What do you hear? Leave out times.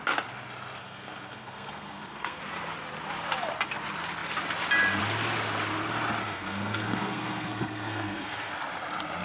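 Jeep Grand Cherokee WJ engine working through a muddy swamp track, its revs rising and falling.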